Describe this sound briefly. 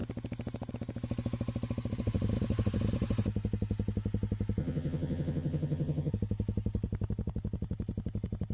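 SWM SM125R's 125cc single-cylinder four-stroke engine idling steadily, heard close to the exhaust outlet. Several recordings run back to back.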